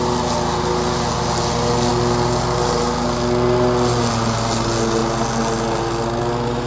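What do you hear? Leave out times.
Toro Grandstand stand-on mower's engine running steadily at working speed while it cuts soaking-wet grass.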